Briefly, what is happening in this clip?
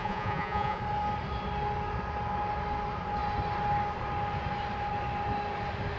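Long Canadian Pacific freight train rolling by at a distance.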